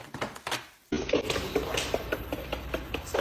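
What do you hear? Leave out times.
A domestic cat meowing loudly.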